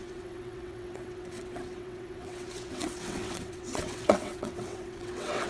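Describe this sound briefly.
Hands handling and opening a fabric camera backpack: soft rustling and rubbing of the cloth, with a few light knocks.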